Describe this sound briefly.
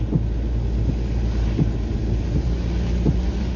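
Inside a moving car in heavy rain: low engine and road rumble that drops and rises a few times, with many small ticks of raindrops hitting the windshield and roof over a hiss of wet tyres and rain.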